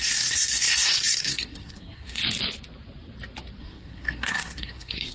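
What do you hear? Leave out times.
Utility-knife blade cutting and scraping across a bar of translucent green soap.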